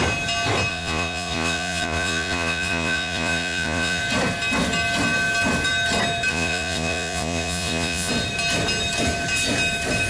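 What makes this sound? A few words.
steam locomotive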